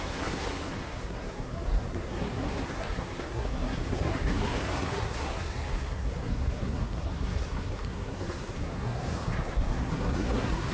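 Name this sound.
surf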